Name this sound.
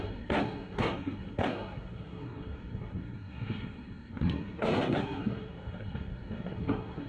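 fireworks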